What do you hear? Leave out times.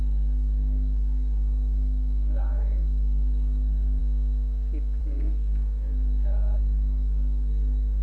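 Steady electrical mains hum with a buzzy row of overtones, picked up on the recording. Faint snatches of a voice come in a few times.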